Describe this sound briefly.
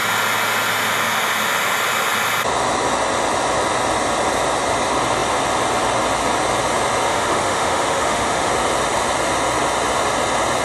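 Handheld electric hot-air tool blowing steadily, a constant rushing hum, used to melt and blend coloured pencil on canvas.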